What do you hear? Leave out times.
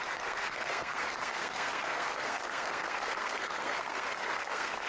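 Large audience of several hundred people applauding, a dense, steady clapping that breaks out all at once and carries on without letup.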